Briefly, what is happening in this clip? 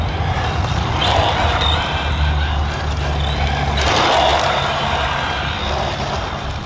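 Electric radio-controlled touring car running on tarmac, its motor and tyres swelling to a hiss several times as it passes near, over a steady low rumble.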